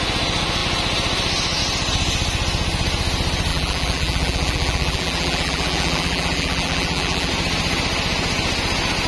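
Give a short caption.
Log band saw running steadily with a low motor hum as its blade cuts lengthwise through a teak log.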